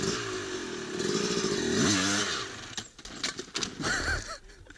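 Yamaha YZ250 two-stroke single-cylinder dirt bike engine revving hard at a big log, its pitch rising about two seconds in. The engine sound then drops away and the bike comes down on the log with a run of clattering and scraping knocks.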